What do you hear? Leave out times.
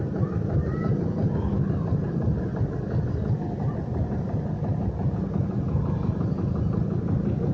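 Steady low outdoor rumble, with a few faint short high chirps above it.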